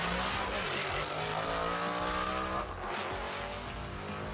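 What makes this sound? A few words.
race car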